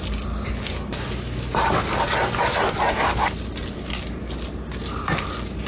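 Wooden spoon stirring and scraping tomato paste through softened onions, bell pepper and celery in an aluminum pot, over a faint sizzle as the paste browns. There is a knock of the spoon about one and a half seconds in, a quick run of scraping strokes, and another knock near the end.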